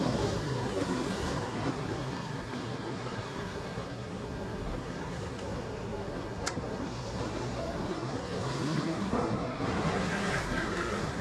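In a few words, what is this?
ocean waves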